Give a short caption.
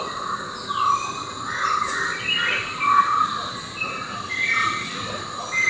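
Many small birds chirping and twittering, with quick downward-slurred notes, over a steady high insect drone.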